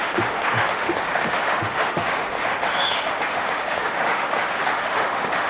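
A congregation applauding, many hands clapping in one steady round.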